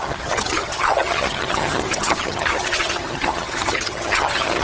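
Repeated splashes of a double-bladed kayak paddle driving a small solo pack canoe through choppy, wind-driven waves, with water washing against the hull and wind rumbling on the microphone.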